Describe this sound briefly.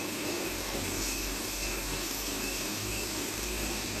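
Pressure washer jetting water into a tractor's engine bay.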